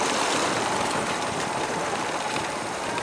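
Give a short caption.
Vehicle engines and road noise.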